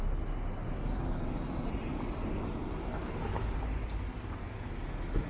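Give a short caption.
Road traffic close by: cars moving slowly past, a steady engine and tyre rumble.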